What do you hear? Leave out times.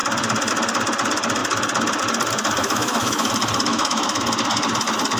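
Tractor-PTO-driven wheat thresher running steadily at working speed while wheat sheaves are fed in, its drum and belts together with the tractor's diesel engine making a loud, even mechanical rattle and whir.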